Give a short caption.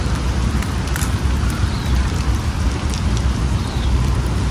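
Low rumble of wind buffeting a phone's microphone outdoors in the rain, with scattered faint ticks.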